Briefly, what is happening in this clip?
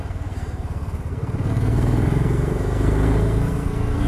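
BSA Gold Star 650's single-cylinder engine running under way, its exhaust note a steady beat of low pulses.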